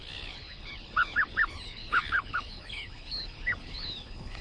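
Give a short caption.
A colony of brown-hooded gulls calling: many short, overlapping calls, some coming in quick runs of three or four.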